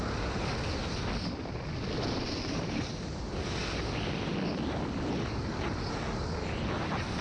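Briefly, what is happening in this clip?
Wind rushing over a downhill skier's action-camera microphone during a fast slalom run, mixed with skis scraping and carving on hard-packed snow.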